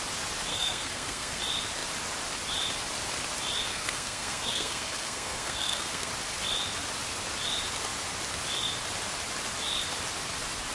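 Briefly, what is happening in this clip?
Steady rain hiss.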